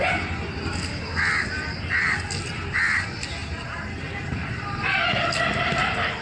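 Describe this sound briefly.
Crows cawing.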